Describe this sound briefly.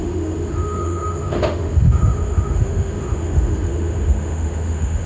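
Outdoor ambience.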